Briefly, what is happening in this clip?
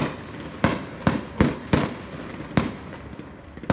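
Aerial firework shells bursting.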